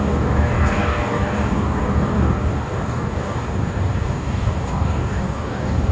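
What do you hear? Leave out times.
Engine and propeller of a distant powered parachute running steadily in flight, a faint even drone over a low rumble.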